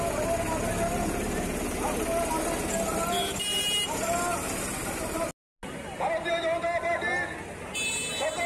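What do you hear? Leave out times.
A street rally crowd: many men's voices talking and calling out over one another.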